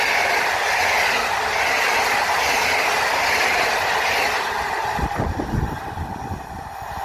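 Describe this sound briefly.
Passenger coaches of a PKP Intercity train rolling past at speed, wheels running on the rails with a steady rushing rumble.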